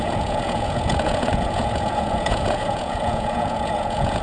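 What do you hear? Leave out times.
Steady wind and road rumble picked up by a camera mounted on a moving road bike.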